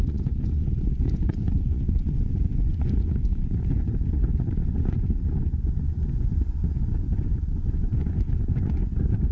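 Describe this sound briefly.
Wind buffeting a microphone held out of a moving car's open window, over steady tyre and road noise: a loud, even low rumble with no change throughout.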